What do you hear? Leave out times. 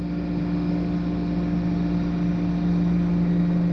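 Hydraulic metal-chip briquetting press running: the steady hum of its hydraulic pump and motor.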